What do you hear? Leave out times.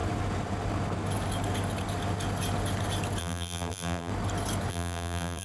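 Metal spoon scraping and clinking against a stainless steel mixing bowl while black sugar syrup is stirred into black vinegar.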